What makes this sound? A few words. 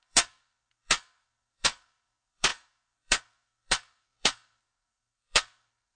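pistol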